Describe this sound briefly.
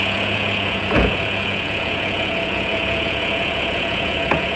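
International 4400's MaxxForce DT inline-six diesel idling steadily.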